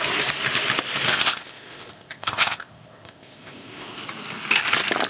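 Model railway wagons rattling along the track, a noisy clatter for the first second and a half, then two sharp clicks and another short burst of clatter near the end.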